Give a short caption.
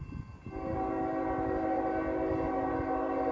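Diesel locomotive horn of an approaching coal train blowing one long blast for the grade crossing.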